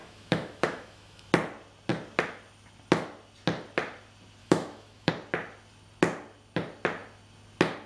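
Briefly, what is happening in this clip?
Irish dance hard shoes beating treble drills on a wood floor.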